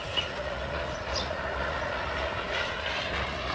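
Freight train rolling away into the distance, a steady low rumble with no clear beat, with a few short bird chirps over it.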